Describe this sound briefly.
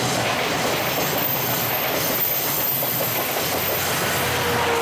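Locomotive-hauled passenger train (EF65 electric locomotive with Salon Car Naniwa coaches) passing close by: a steady rumble of steel wheels with clickety-clack over the rail joints and a few brief squealing tones.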